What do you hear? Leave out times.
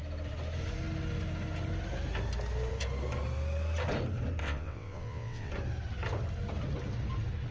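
Garbage truck engine running under load while the hydraulic packer works.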